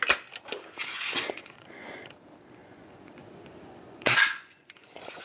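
Daisy Red Ryder lever-action spring-air BB gun being worked and fired. There is a faint click near the start and a short rasping noise about half a second in, then sharp snaps about four seconds in and again near the end.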